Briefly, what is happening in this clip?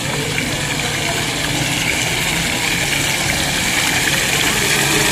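Courtyard fountain splashing.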